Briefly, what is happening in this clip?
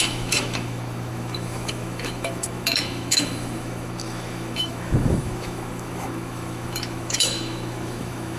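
Sharp metal clinks, about five spread out, of a chuck key working the jaw screws of a lathe's four-jaw chuck.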